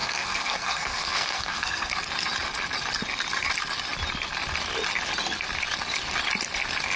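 Plastic wheels of a toy bulldozer being hand-pushed over a rough concrete wall top: a steady gritty rolling and scraping with many small clicks.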